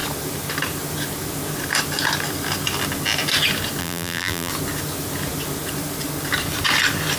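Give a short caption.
Small paperboard box being opened by hand: scattered faint crinkles, rustles and taps of cardboard flaps being pried and unfolded.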